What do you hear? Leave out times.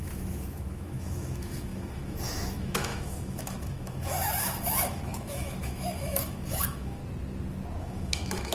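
Old steel electric-guitar strings being pulled free at the bridge and tailpiece of a Fender Jaguar: faint scattered scraping and rustling of the loose strings, with a few small metallic clicks, over a low steady hum.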